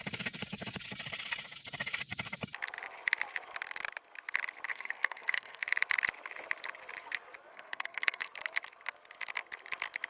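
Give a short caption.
Woodworking hand tools scraping and shaving wood in quick, repeated strokes, starting with a knife whittling a wooden piece.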